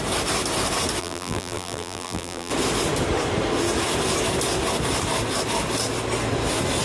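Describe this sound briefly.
Hand saw cutting through a fibrous refractory insulating board for a gas forge lining, in quick, even back-and-forth strokes that keep up without a break.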